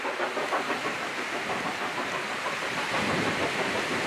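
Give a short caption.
Denver & Rio Grande Western 463, a narrow-gauge 2-8-2 steam locomotive, working a freight train, with the hiss and rush of steam and the clatter of the cars on the rails.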